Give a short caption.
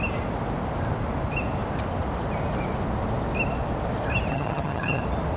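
Black-winged stilts calling.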